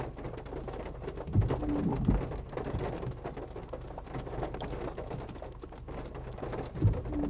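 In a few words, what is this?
bird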